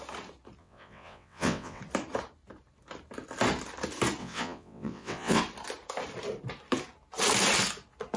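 A cardboard LEGO set box being opened and its contents handled: irregular crinkling and rustling with sharp clicks and knocks, the longest and loudest rustle a little past six and a half seconds in.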